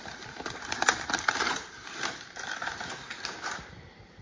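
Crumpled packing paper and plastic wrap crinkling and rustling as they are pulled aside in a cardboard box, with a quick run of crackles, busiest in the first two seconds and dying away near the end.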